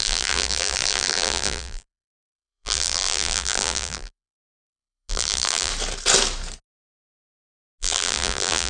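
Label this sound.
card pack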